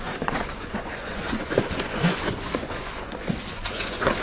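Sports cards and a cardboard card box being handled: scattered light taps, knocks and rustles at irregular intervals over a low steady hum.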